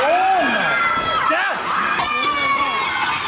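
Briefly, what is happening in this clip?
A group of children cheering and shouting together, many high voices at once, celebrating a big score.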